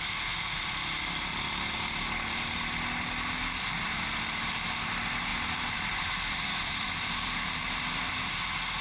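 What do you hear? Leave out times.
KTM 625 SMC's single-cylinder engine running at road speed under a steady rush of wind noise on the helmet-mounted microphone.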